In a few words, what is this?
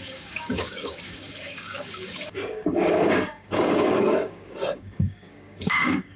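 water tap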